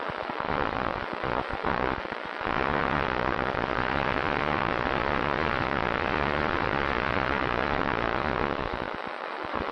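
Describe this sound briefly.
Sonicmodell Mako FPV wing in flight, heard through its onboard camera: a loud, steady rush of wind over the microphone mixed with the noise of its brushless motor and propeller, with a faint steady tone running under it.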